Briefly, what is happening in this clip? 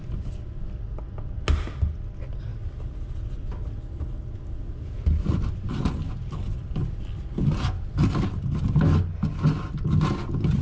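Gloved hands rubbing and kneading boiled crown conch meat with salt in a plastic colander set in a stainless steel sink, giving an irregular scraping and rubbing.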